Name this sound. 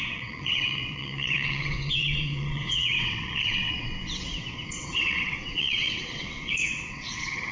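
bird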